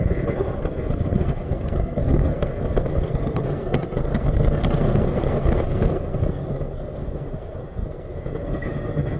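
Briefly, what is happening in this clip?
Custom Coasters International wooden roller coaster train running at speed: a loud, dense rumble and clatter of the wheels over the wooden track.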